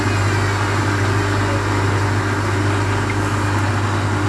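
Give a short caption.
Hotpoint WMA 30 front-loading washing machine winding down from its final spin.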